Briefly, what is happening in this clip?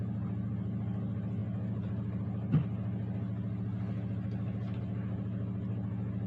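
A steady low hum runs under a few small clicks from handling tools and the circuit board.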